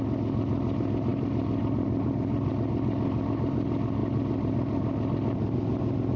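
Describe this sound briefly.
Cruise ship's engine running under way, a steady low drone that holds at one pitch and level throughout.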